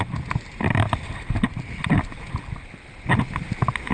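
Kayak paddle strokes splashing in the water, about six irregular splashes, over the steady rush of river rapids.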